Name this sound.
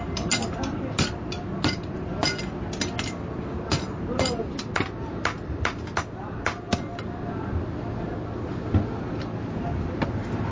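hammer on anvil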